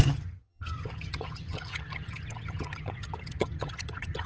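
Juice-making sounds: scattered light clicks and small knocks, as of a utensil against a vessel, with faint liquid sounds over a low background. The sound cuts out completely for a moment just under a second in.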